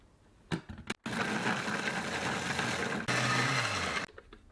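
Electric blender with a stainless steel jar grinding red chili peppers in one short run: a click or two, then the motor runs about three seconds, getting louder near the end, and winds down with a falling hum as it is switched off. The run is kept brief so the chilies stay coarse, with some grain left in them.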